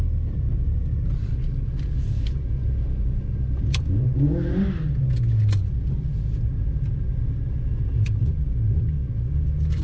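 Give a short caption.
Turbocharged 1.8T 20-valve four-cylinder of a Mk2 Golf GTI heard from inside the cabin. It rumbles at idle with one short rev blip.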